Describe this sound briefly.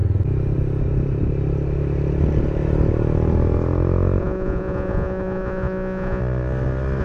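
Yamaha MT-15 V2's single-cylinder engine through a loud aftermarket exhaust, accelerating hard through the gears.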